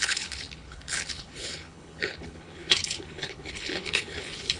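Crisp crunching of thin-crust pizza being bitten and chewed, in short crackly bursts about once a second, the loudest right at the start.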